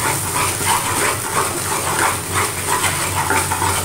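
Wooden spatula stirring thick, sticky banana paste round a non-stick kadhai: faint, soft swishing strokes, about three a second.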